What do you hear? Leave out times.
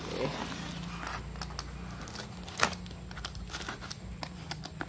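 Utility knife cutting through plastic packing tape on stacked cardboard boxes.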